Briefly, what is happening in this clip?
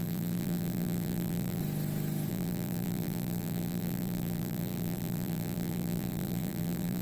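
Stick welder arc running one long continuous bead with 7018 rod: an even crackling hiss over a loud, steady low hum.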